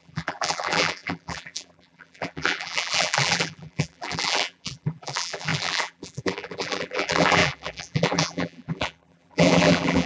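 A cardboard box of 2016-17 Upper Deck SP Authentic hockey cards being opened by hand and its foil packs pulled out and stacked: irregular rustling, scraping and light tapping of cardboard and packs, with a sharp knock about seven seconds in.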